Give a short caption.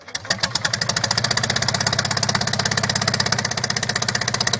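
Vintage light aircraft's piston engine and propeller running steadily.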